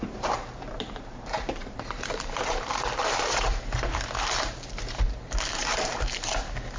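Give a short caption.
Foil card packs crinkling and rustling as they are pulled by hand from an opened cardboard hobby box and set down in a stack, in irregular bursts with a few sharp knocks.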